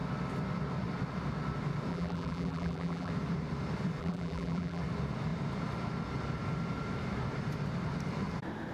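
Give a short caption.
Cabin noise inside an E4 series Max double-decker Shinkansen as it runs.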